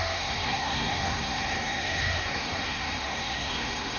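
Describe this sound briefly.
Electric machine polisher running steadily as its foam pad buffs a car's painted door panel, a continuous motor whine whose pitch wavers as it is worked.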